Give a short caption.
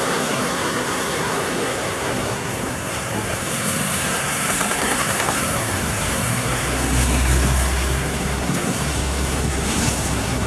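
Steady hiss of a garden hose spraying water over a lawn.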